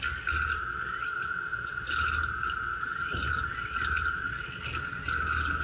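Water whirling in a deep vortex in a glass on a magnetic stirrer, gurgling and splashing in irregular bursts as air is drawn down to the spinning magnet, over a steady high whine. It stops abruptly near the end.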